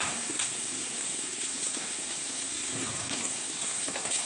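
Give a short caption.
Sliced onions and garlic sizzling steadily in hot oil in a wok, with scattered small pops and crackles.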